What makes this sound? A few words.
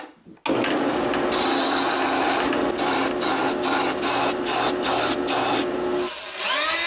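belt sander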